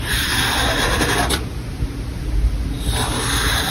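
Marker drawing on a paper plate: two faint strokes, one lasting about a second near the start and another starting about three seconds in.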